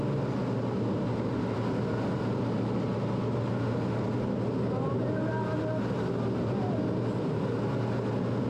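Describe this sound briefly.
Steady, loud drone of a CT-114 Tutor jet's engine and rushing air heard inside the cockpit in flight, with a strong low hum and no change in pitch.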